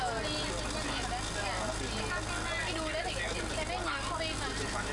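Steady low rumble of a moving bus, heard from inside the cabin, under continuous chatter from the passengers.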